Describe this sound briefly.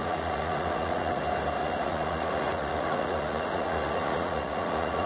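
An Indian Railways diesel locomotive idling alongside with a steady low engine hum, under the continuous hiss of heavy rain. The sound holds level throughout.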